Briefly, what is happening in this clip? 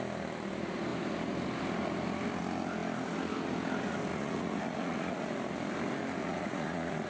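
Several quarter midget race cars with Briggs & Stratton Animal single-cylinder engines buzzing together as they lap a small oval. The combined engine note rises and falls slightly as the cars pass through the turns.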